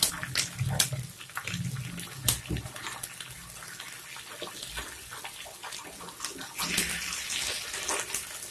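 Eggs and masala frying gently on a tawa with a light sizzle. A spatula scrapes and clicks against the tawa as the yolks are broken and spread, with a sharp tap near the end.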